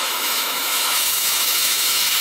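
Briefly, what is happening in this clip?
Oxy-fuel cutting torch hissing loudly.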